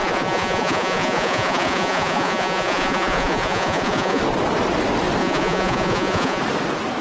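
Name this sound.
water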